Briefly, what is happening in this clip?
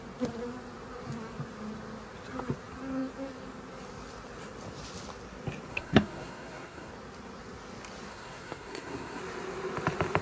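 A swarm of honeybees buzzing steadily as it is tipped into a hollow log hive.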